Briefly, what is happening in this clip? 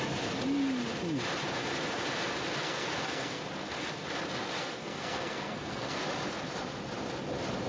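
Tropical-storm winds gusting with driving rain: a loud, steady rush of wind and rain noise.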